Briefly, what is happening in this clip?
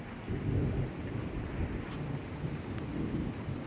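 Steady rain falling.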